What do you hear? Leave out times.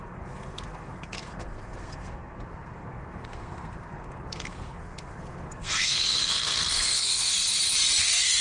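Angle grinder cutting into a brick chimney's mortar joint to make the slot for counter flashing.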